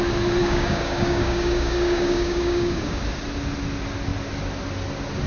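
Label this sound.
boat engine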